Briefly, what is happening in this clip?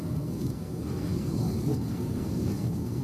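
Steady low rumble of a Yutong Nova coach cruising on the highway, heard from inside the cabin: engine and road noise, even throughout.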